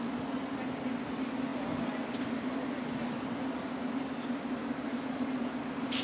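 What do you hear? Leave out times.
London Underground S Stock train standing at the platform with its doors open, its onboard equipment running with a steady hum.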